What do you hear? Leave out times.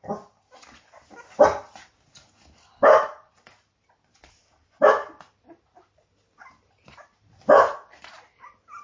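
17-day-old puppies squeaking and whimpering in quick runs of short high calls.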